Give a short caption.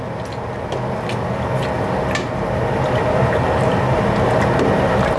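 Pot of charro beans in water and bouillon bubbling on the stove, a steady liquid bubbling that grows steadily louder, with scattered small pops.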